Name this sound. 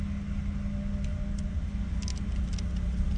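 plastic wrap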